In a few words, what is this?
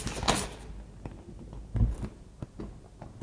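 handling noise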